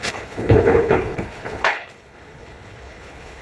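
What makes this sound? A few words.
nail gun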